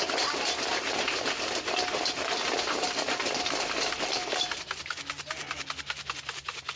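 Crispy fries tossed and shaken in a stainless steel bowl as they are seasoned: a dense rattle of fries against the metal, with the bowl ringing faintly. About four and a half seconds in it gives way to a quieter, rapid run of light ticks.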